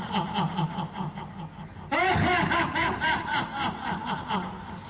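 A man laughing in a quick run of 'ha-ha' pulses, about five a second, that tails off and then starts again suddenly and louder about two seconds in.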